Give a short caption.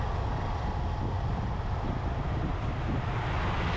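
City road traffic heard from a moving motorbike: a steady low rumble of engine and wind noise.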